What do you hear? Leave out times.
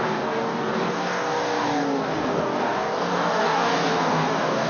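Several late model stock cars racing on a short oval, their V8 engines overlapping and rising and falling in pitch as they accelerate and lift through the turns.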